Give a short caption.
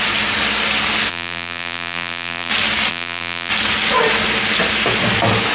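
Chicken breasts frying in butter and a reducing red-wine pan sauce, a steady sizzle throughout.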